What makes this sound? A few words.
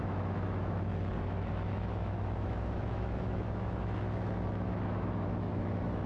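paramotor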